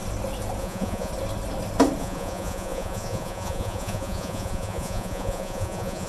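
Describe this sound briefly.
Water running and trickling steadily over a low hum, with a few short plastic knocks.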